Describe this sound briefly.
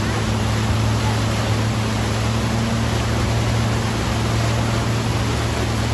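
Motorboat engine running at a steady, loud drone under load while towing a tube, over the rush of wind and churning wake water.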